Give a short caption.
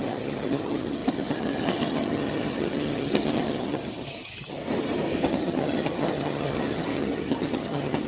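Rail King toy train set running along its track, giving a steady mechanical running noise from the small locomotive and its wagons.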